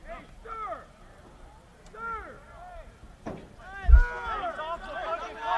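Several voices shouting short calls across a soccer field, sparse at first and overlapping more thickly from about four seconds in. A single low thump about four seconds in is the loudest sound.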